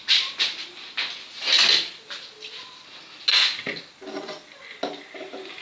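Handling noise from a plastic mixing bowl being moved about on a tiled countertop: three separate knocks and scrapes, the sharpest and loudest a little past halfway.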